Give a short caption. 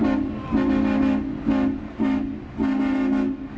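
Truck air horns sounding: a held blast.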